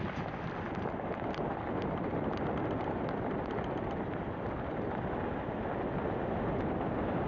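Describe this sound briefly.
Wind buffeting the microphone over the steady running noise of a Jeep driving a rough gravel trail, with a few faint ticks.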